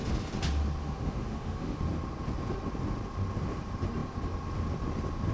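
Kawasaki Versys 650's parallel-twin engine running at a steady cruising speed, with a constant whine held throughout, under heavy wind and road rumble on a helmet-mounted microphone.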